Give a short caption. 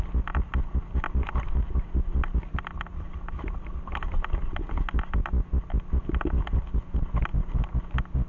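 Mountain bike riding over a bumpy forest dirt track: a steady low rumble with dense knocks and rattles as the bike jolts over the ground. The noise is fairly even, with slightly louder jolts a few times.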